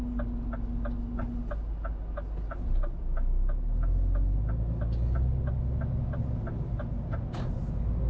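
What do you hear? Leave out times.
Scania P410 truck heard from the cab.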